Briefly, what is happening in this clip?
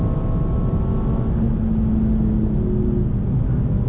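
Renault Mégane RS 280's turbocharged four-cylinder engine at full speed, heard inside the cabin over heavy road and wind noise.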